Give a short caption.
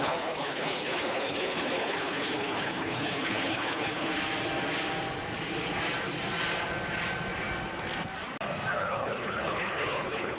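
Twin-engine jet airliners passing low overhead one after another.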